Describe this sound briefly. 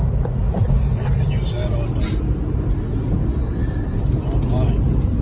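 Steady road rumble and tyre noise inside a moving car's cabin, with faint, indistinct talking at times.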